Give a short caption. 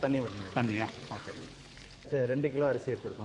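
Tempering sizzling in hot oil in a large kadai as it is stirred with a long metal ladle, with men talking over it.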